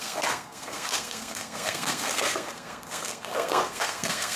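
Cardboard packaging and plastic bubble wrap rustling and crinkling in irregular bursts as a parcel is unwrapped by hand.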